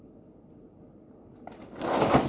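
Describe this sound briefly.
Dry bran flakes and sultanas poured from a cereal box's plastic liner into a ceramic bowl: short rattling, rustling spurts.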